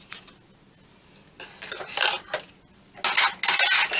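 A cork-backed metal ruler and paper scraps being handled on a cutting mat: light clatters and rustling in short bursts, the loudest run coming near the end.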